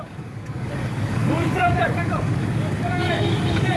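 Many motorcycle engines running together in a slow procession, their low rumble building over the first second and holding steady, with voices shouting over it.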